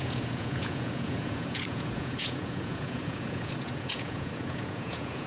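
Footsteps crunching on dry ground, a few short sharp crackles spaced irregularly, over a steady high-pitched insect drone in the forest.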